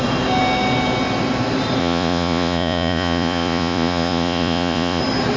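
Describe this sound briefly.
Steady low mechanical hum of a railway station.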